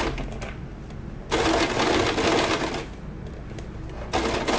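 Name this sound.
sewing machine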